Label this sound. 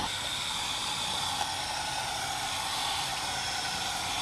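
pressure washer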